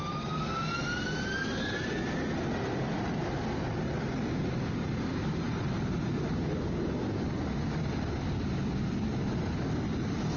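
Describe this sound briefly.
Airbus A321 jet engines spooling up.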